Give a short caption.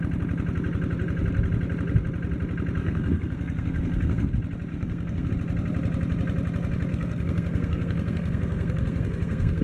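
A small engine running steadily with an even low hum, the pump engine draining the pond. A few short sharp sounds stand out over it.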